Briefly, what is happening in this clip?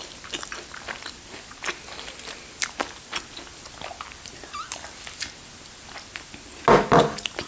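Close-up chewing and biting of homemade pizza, with many small soft crunches and mouth clicks.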